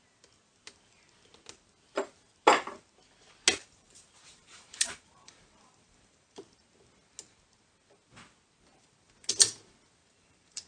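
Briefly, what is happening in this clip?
Hand tools and small metal parts clicking, clinking and tapping against a mini lathe headstock during disassembly.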